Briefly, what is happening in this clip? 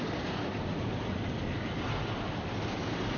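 Freight train rolling past close by: a steady rumble and clatter of steel wheels on the rails. Later, several diesel locomotives work past, their engines running under the wheel noise.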